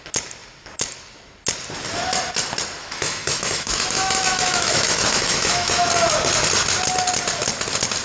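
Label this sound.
paintball marker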